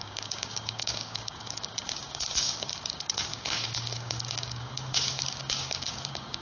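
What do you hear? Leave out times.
Wood fire crackling.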